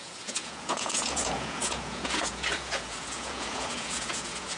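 Cloth rag wiping and rubbing across a pane of glass in a wooden door frame: a run of quick scratchy strokes from about one to three seconds in, then quieter wiping.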